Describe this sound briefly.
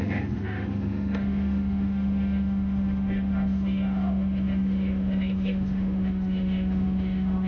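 Coach bus engine and road noise heard inside the cabin: a steady drone with a low rumble beneath.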